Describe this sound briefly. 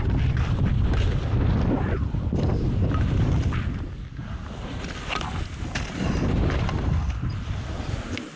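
Wind buffeting the microphone of a first-person camera on a downhill skier, with skis hissing and scraping through snow.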